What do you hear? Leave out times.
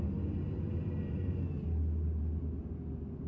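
Bredamenarinibus M240 LS bus engine heard from inside the passenger cabin: a steady low idle while standing.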